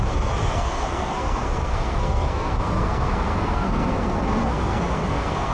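Steady rush of wind over the microphone of a pole-mounted camera in tandem paraglider flight, heaviest at the low end.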